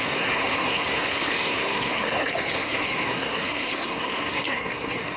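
Water poured in a steady stream from a glass into a steel pot of mutton and taro curry, splashing into the oily gravy.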